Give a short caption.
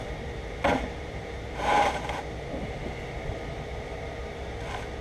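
Steady mechanical hum of a workshop.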